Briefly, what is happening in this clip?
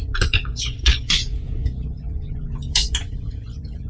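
Stiff paper crackling and rustling as a folded user manual is handled and unfolded, with sharp clicks and light taps from the cardboard box and plastic tray.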